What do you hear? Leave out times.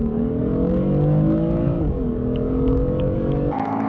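A car accelerating hard under full throttle, heard from inside.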